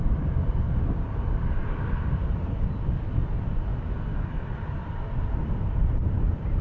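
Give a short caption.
British Airways Airbus A380's four Rolls-Royce Trent 970 turbofans running at low taxi power: a steady, deep jet rumble.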